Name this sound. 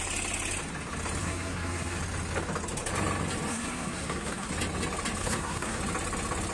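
tractor engine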